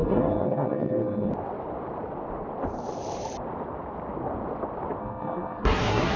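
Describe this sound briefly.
Rushing whitewater and splashing picked up by a GoPro on a kayak run, with water and wind buffeting the microphone. The sound turns muffled and clear again abruptly several times.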